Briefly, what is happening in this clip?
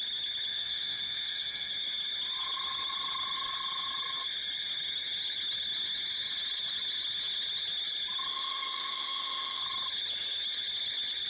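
Night chorus of insects and frogs at a waterhole: a loud, steady, high shrill of calling insects.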